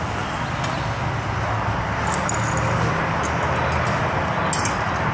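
Footsteps on city pavement over a steady low street hum, with a few sharp clicks.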